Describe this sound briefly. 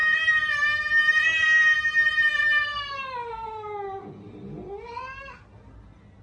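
Cat yowling.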